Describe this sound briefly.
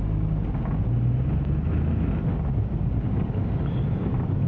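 Inside a 1997 Geo Metro on the move.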